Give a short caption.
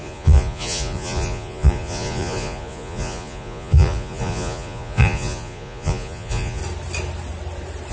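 Wooden rolling pin rolling back and forth over floured dough on a granite countertop, a soft repeated rubbing, broken by irregular sharp knocks.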